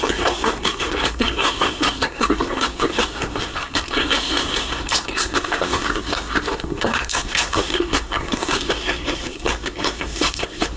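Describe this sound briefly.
Close-miked eating sounds: a wooden spoon scraping and clinking against glass and ceramic bowls while bibimbap is mixed and scooped, and wet chewing of mouthfuls of sea squirt bibimbap. The clicks and clatter run densely, broken by three very short silent gaps.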